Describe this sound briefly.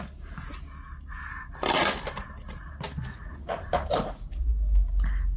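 Hard plastic rings of a baby's stacking-ring pyramid toy knocking and clacking in a few sharp knocks.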